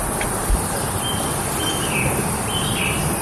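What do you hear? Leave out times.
Outdoor pond ambience: a steady even hiss under a high, constant insect drone.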